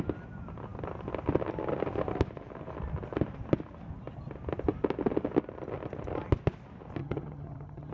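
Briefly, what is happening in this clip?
Aerial fireworks display.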